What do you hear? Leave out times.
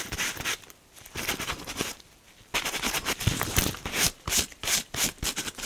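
Close-miked handling sounds from disposable-gloved fingers tapping, scratching and rubbing a zip wallet.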